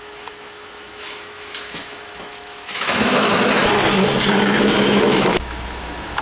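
A loud mechanical whirring with a low hum in it, like a small motor running. It starts about three seconds in, gets louder a second later and cuts off abruptly near the end. Before it there is only faint room hum with a steady tone and a couple of small clicks.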